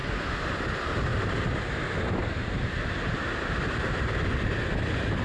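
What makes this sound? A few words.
ocean surf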